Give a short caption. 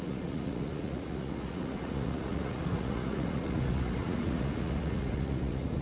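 Surf breaking and washing on a sandy beach.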